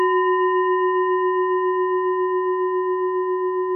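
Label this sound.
bell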